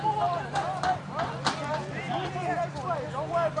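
Field sound at a football game: distant voices of players and people on the sideline calling and chatting, with a steady low hum and a couple of sharp claps or knocks.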